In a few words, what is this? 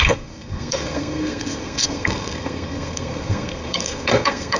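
test probes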